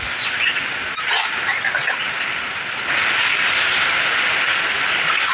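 Outdoor ambience: a steady high-pitched hiss that grows louder about two and a half seconds in, with a few light clicks and taps as thin sticks are handled and pushed into the soil.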